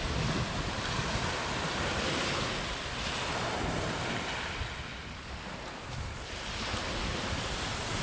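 Waves breaking and washing up the shore, swelling twice, with wind rumbling on the microphone.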